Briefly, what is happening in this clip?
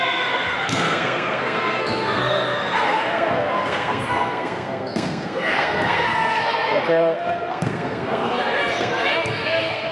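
Volleyball play in a gym: the ball being hit and bouncing on the hardwood, with raised voices calling out. Everything echoes in the large hall.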